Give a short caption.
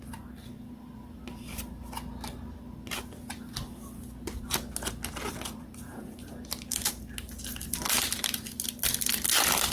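Foil wrapper of a Pokémon card booster pack crinkled and torn open by hand.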